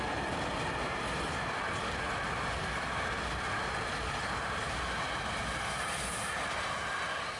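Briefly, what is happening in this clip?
Freight train of tank wagons hauled by an electric locomotive passing close by: a loud, steady rumble and rattle of wheels on the rails, with a faint ringing whine.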